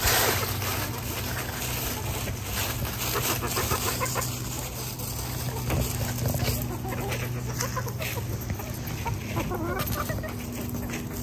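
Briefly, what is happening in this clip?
Backyard chickens clucking.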